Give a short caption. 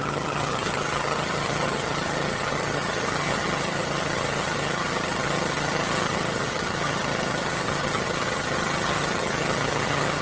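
Briggs & Stratton 18.5 hp OHV riding-mower engine running steadily at a constant speed. The owner says it runs rough.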